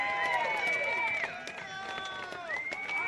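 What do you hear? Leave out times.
Scattered cheering and shouting from a small ballpark crowd celebrating a home run, several voices held in long calls at once, fading away.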